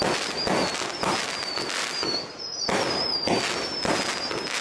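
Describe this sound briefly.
A 100-shot, 20 mm fireworks cake firing in rapid succession.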